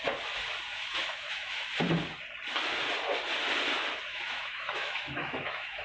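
Hotdog pieces and ground pork in evaporated milk sizzling and bubbling steadily in a non-stick frying pan over a gas flame, with a few louder strokes of the spatula stirring.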